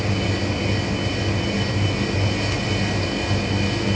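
A steady low machine hum with a faint high whine above it.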